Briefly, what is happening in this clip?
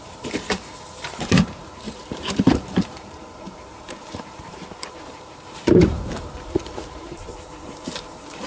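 Scattered knocks and clatter of wood being handled and struck on a log stump.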